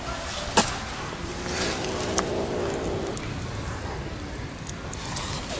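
Young kittens, about 6 to 8 weeks old, mewing weakly over steady outdoor background noise, with a couple of sharp clicks.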